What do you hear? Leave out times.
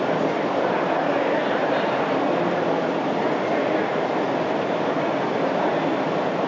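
Steady, indistinct chatter of many people talking at once in a large legislative chamber, with no single voice standing out.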